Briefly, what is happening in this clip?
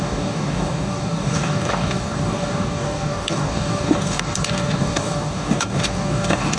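Riding a bicycle.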